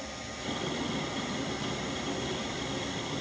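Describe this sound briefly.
CNC lathe (a Shopmaster Mill Turn in lathe mode) running a part program, with the spindle and servo drives giving a steady machine noise and whine.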